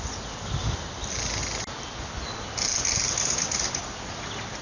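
A pet's fluttering, purr-like breathing rasp, coming in two bursts about a second and a half apart, the second louder.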